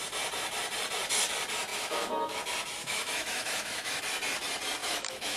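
Spirit box sweeping through radio frequencies: a steady hiss of static chopped into rapid pulses several times a second, with a brief snatch of broadcast sound about two seconds in. Two sharp clicks come late on.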